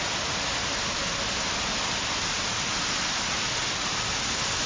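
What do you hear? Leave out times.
Steinsdalsfossen waterfall's falling water rushing steadily, slowly growing louder.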